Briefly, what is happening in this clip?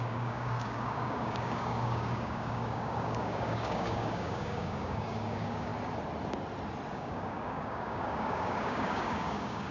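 Road traffic driving past on a multi-lane street.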